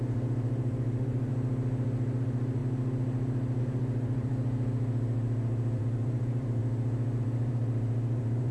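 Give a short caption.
Diamond DA42 Twin Star's two engines and propellers droning steadily in the climb, a constant low hum heard from inside the cockpit.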